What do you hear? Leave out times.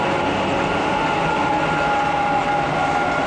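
Dubai Metro train running, heard from inside the front car: a steady rumble of the train on the track with a motor whine.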